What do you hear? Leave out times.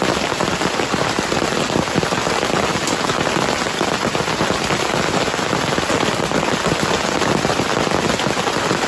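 Heavy tropical rain falling steadily, a dense, unbroken patter of drops hitting surfaces.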